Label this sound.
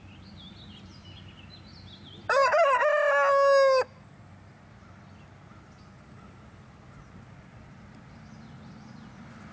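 rooster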